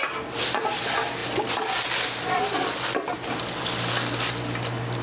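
Fresh spinach tipped into a skillet of garlic sautéing in olive oil, sizzling, with clinks and scrapes of a glass bowl and utensil against the pan.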